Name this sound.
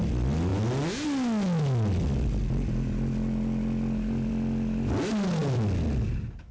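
motorcycle exhaust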